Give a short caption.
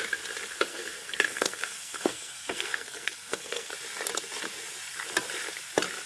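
Whole crabs stir-frying in a large metal wok: a steady sizzle with frequent clicks, scrapes and knocks as the spatula turns the crab shells against the pan.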